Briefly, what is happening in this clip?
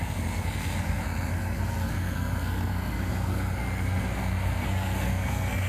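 Oshkosh rotary snow blower truck working a roadside snowbank: its heavy engine running steadily under load, with the rush of the front auger and impeller tearing into snow and blasting it out the chute.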